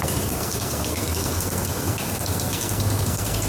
Serre, collège de Saint-Estève, Pyrénées-Orientales, France - Ambiance sous la serre d'horticulture
Preneur de son : Thierry
17 March 2011